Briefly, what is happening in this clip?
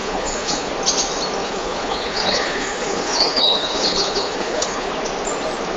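Birds chirping: many short, high calls scattered throughout, some in quick clusters, over a steady background hiss with a faint low hum.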